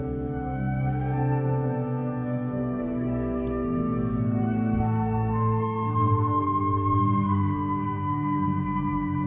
Bonn, Münster / Cathedral, Letzter Soundcheck vor Hochzeit / Last Soundcheck before wedding